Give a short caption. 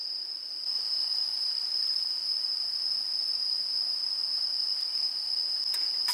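Insects chirring in one steady, high, unbroken tone.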